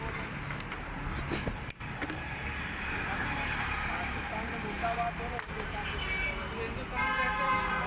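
Steady road-traffic noise from passing vehicles: engine rumble and tyre hiss, with men's voices faintly underneath.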